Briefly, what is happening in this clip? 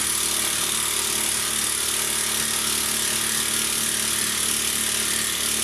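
Makita 40V XGT high-torque cordless impact wrench hammering steadily and without a break as it drives a 16 mm by 200 mm (5/8 in by 8 in) screw into timber with no pilot hole, under heavy load.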